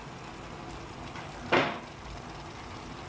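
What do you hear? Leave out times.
Bell pepper strips and sausages sizzling steadily in a frying pan, cooking in the peppers' own juices.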